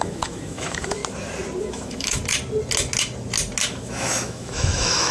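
Eight or so sharp clicks, most in a quick cluster in the middle, then a soft rustle near the end. Under them runs the faint low hum of a Harbor Breeze Breezeway 30-inch hugger ceiling fan.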